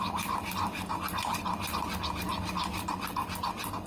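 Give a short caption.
A spoon stirring briskly in a small enamel saucepan, scraping and clicking rapidly against the sides and bottom of the pan.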